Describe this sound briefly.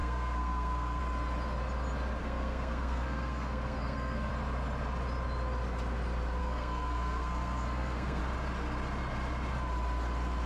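U650 tractor's four-cylinder diesel engine running steadily with a deep rumble, a thin whine drifting slightly in pitch over it.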